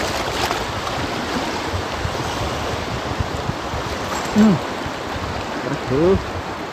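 Steady rush of small waves on open sea water, with wind on the microphone. A person's voice makes two short sounds late on.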